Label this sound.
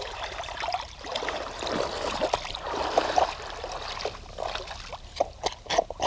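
wet shoes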